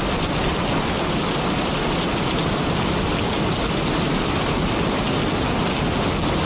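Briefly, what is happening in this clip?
Heavy rain falling on a tin roof, a steady, even hiss of dense raindrops without let-up.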